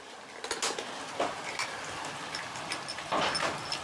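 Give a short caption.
Two cats eating dry kibble from ceramic bowls: scattered soft crunches and clicks as they chew.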